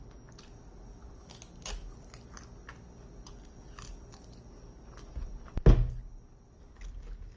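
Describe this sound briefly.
Close-up chewing and crunching of a crisp nori-wrapped sushi bite with raw salmon.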